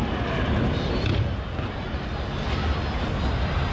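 Aerial fireworks shells bursting overhead: a boom about a second in and a sharp bang near the end, over a steady low rumble.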